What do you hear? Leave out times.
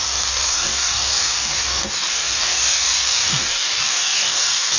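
Bacon, red pepper rings and kabanos sausage sizzling steadily in a frying pan, with a fork knocking against the pan a few times as the food is turned.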